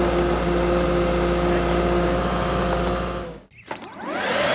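The diesel engine of a Kato compact track loader running steadily with a deep rumble, cut off abruptly about three seconds in. Then a Stihl leaf blower spools up with a rising whine that levels off near the end.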